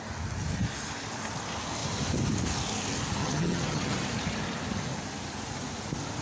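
Steady hiss of BMX tyres rolling on wet tarmac, with wind buffeting the microphone in gusts about two and three seconds in.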